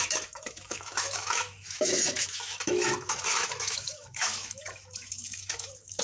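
Metal cooking pots clinking and clanking as they are handled and carried, with water splashing and dripping.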